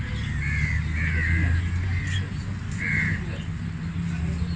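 Birds calling repeatedly in short, harsh calls, over a steady low rumble.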